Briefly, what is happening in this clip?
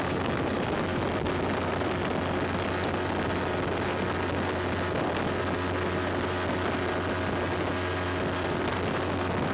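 Engine of an open side-by-side UTV running steadily while cruising down the road, heard from inside the cab, with wind on the microphone.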